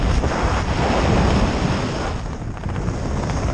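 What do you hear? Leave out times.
Wind buffeting a helmet-mounted camera's microphone while descending under an open parachute: a loud, steady rush, heaviest in the low end and rising and falling slightly.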